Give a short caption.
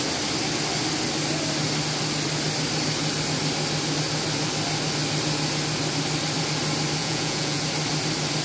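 Seed-processing machine running steadily: a continuous mechanical whirr and hiss.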